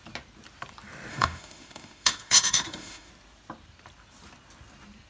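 A metal spoon scraping and clinking against a serving bowl of sautéed vegetables and against plates, a handful of light clinks with a small clatter about two and a half seconds in.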